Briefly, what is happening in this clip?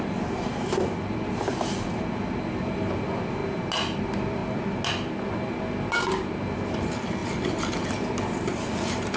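Wire balloon whisk folding whipped cream into chocolate mousse mixture in a stainless steel bowl. The wires scrape the metal.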